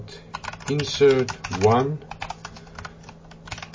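Computer keyboard typing: a quick run of key clicks.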